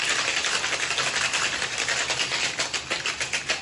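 Boston shaker with ice and water being shaken hard: ice rattling against the metal tin in a fast, even rhythm. The ice is partly broken down, so the hard clatter is turning wetter, toward a slushy sound, the sign that the shake is nearing its finish.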